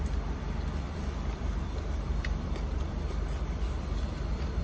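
Steady low rumble of a car idling, heard from inside the cabin.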